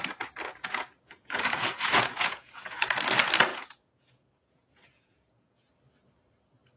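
Crinkling, crackly rustle of a makeup-removal wipe being pulled from its packet, lasting about four seconds, then only a few faint soft sounds as the wipe is rubbed on the lips.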